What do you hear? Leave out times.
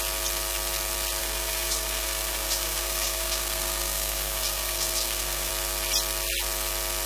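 Steady electrical mains hum with a stack of buzzing overtones and a faint hiss, unchanging throughout.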